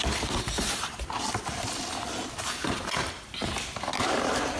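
Cardboard pizza boxes being handled and opened on a wooden table: irregular taps, knocks and scrapes of the lids and box edges.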